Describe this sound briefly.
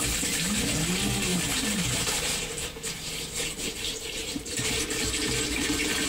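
Isopropyl alcohol poured from a large plastic bottle in a steady stream, splashing into an empty tall plastic wash tank.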